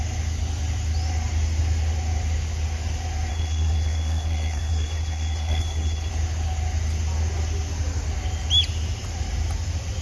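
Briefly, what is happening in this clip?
Outdoor ambience dominated by a steady low rumble.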